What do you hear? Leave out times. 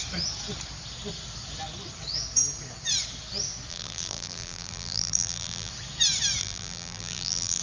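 Birds calling: short high chirps repeat throughout, with a few sharp downward-sweeping calls, over a steady low hum.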